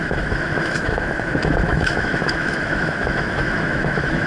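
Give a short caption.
Mountain bike ridden over a forest singletrack, heard from a head-mounted camera.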